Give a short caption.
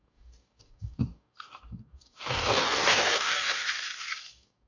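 A person chewing a mouthful of burrito with crunchy tortilla strips, giving small wet clicks and crunches.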